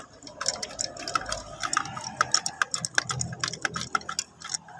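Rapid, irregular light clicks and taps from hands working at the bolts and spark plug wells on the valve cover.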